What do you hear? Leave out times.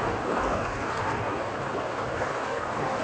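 Sea waves washing against a rocky shore, with wind on the microphone.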